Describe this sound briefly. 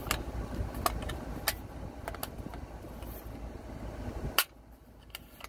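Small metallic clicks and scrapes as the crown cap of a glass Coke bottle is levered against a clipboard's metal clip, the cap not yet coming off.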